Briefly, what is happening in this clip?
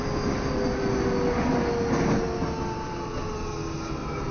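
Tokyo Metro 7000 series train's Hitachi IGBT inverter and traction motor whine sliding slowly down in pitch over running noise as the train slows for the next station.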